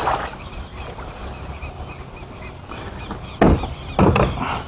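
Two sharp knocks about half a second apart, the first the louder, over a low outdoor background with faint repeated bird chirps.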